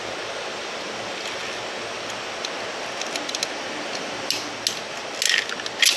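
Hand crimping tool working a wire terminal: a few light ticks, then four sharp metallic clicks in the last two seconds, one of them a quick rattle.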